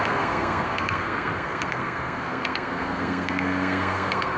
Stadtkern, Essen, Deutschland - essen, friedrich ebert str, traffic signs
An einer Ampelanlage mit akustischem Signal für sehbehinderte Menschen. Der Klang der klickenden Pulssignale in der stark befahrenen Verkehrssituation.
At a traffic sign with acoustic signals for blind people. The sound of the clicking puls signal inside the dense traffic situation.
Projekt - Stadtklang//: Hörorte - topographic field recordings and social ambiences